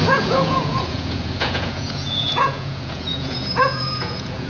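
Volvo recycling truck's diesel engine running steadily as the truck pulls away, with a dog yapping in short barks about four times over it.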